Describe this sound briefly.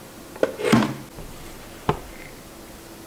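Food processor pulsing cold butter cubes into flour for pie dough: a string of short motor bursts.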